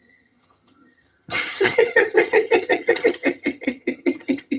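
A woman laughing hard, a quick run of high-pitched ha-ha-ha pulses, about six a second, starting about one and a half seconds in after a short quiet pause.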